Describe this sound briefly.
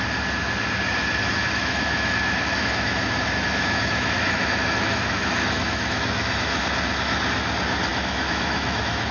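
CSX diesel-electric locomotives running close by.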